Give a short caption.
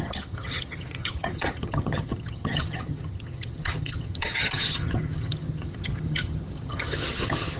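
Close-up chewing and biting sounds of people eating fried rice and vegetable stew, with frequent sharp clicks of metal spoons against ceramic plates and a bowl.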